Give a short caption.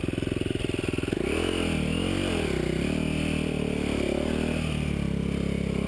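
Dirt bike engine revving up and down constantly as the throttle is opened and closed on a rough, steep trail.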